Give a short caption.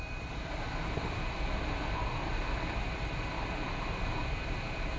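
Hot air rework station blowing steadily on a circuit board to keep it hot, a rushing hiss with a faint high whine.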